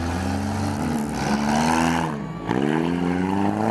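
Demolition derby car's engine revving under load, its pitch sagging and climbing again, with a short drop a little past the middle before it winds back up.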